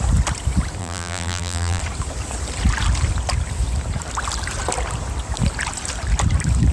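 Kayak paddle strokes through calm canal water: paddle blades dipping and pulling, with drips and small splashes scattered throughout. Wind buffets the microphone underneath.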